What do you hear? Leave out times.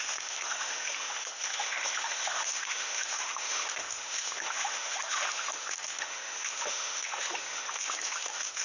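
Double-bladed kayak paddles dipping and pulling through calm river water in repeated strokes, with splashes and water dripping off the blades.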